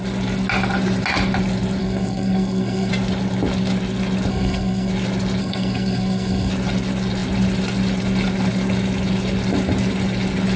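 Tomato curry sauce simmering in a nonstick pan: a steady low bubbling over a constant hum, with a couple of sharp clicks about half a second in.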